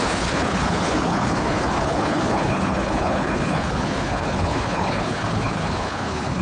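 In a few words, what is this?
traffic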